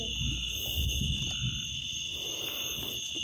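Steady high-pitched trill of night insects, with a few low thumps and scuffs of handling close to the microphone.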